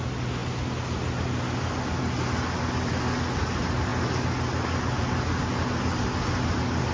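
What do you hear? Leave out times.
Mercury outboard motor running steadily at speed, a low steady hum under the rush of wind and churning wake water.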